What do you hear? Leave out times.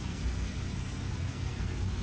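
Heavy rain pouring steadily.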